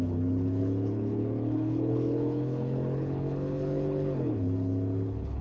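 A 2012 Chevrolet Silverado's 5.3 L LS V8 running on E85, heard from inside the cab as the truck accelerates. The engine's pitch drops as it shifts up right at the start, climbs slowly, then drops again with another upshift near the end.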